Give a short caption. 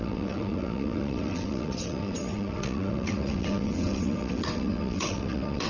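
Scissors snipping and a cardboard box being handled while the package is opened.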